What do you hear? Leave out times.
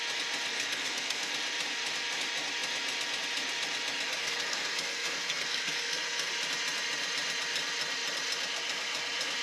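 Motorized drain-cleaning machine running steadily without a break while clearing a grease-clogged kitchen drain line.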